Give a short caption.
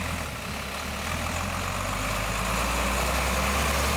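Heavy off-road truck engine running under load.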